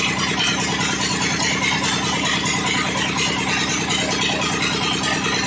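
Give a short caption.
An engine idling steadily, its speed unchanging.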